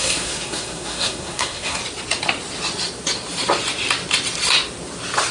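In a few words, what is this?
book page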